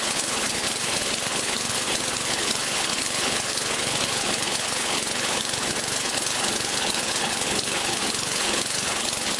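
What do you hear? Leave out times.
Craftsman LT11/36 lawn tractor's 11 hp engine running steadily as the tractor drives along, heard from on board the machine. The owner says the engine still needs a little tuning up.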